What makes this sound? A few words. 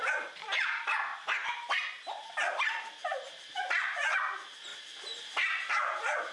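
dog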